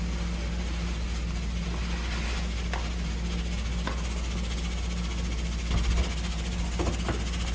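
Steady low hum with a light hiss, broken by a few faint knocks of a spoon against a saucepan as instant mashed-potato mix is stirred into hot milk. There are single knocks about two and a half and three and a half seconds in, and a short cluster near the end.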